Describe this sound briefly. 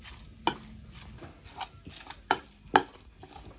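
A metal spoon stirring and mashing crumbly cottage cheese in an enamel bowl.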